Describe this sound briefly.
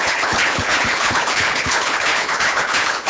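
Audience applauding.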